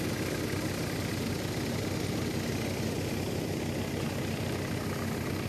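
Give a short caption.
National thresher running steadily while bundles of dry crop stalks are fed into it: a continuous loud machine drone with a steady low hum and no change in pace.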